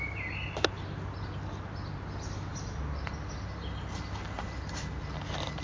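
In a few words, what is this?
outdoor ambience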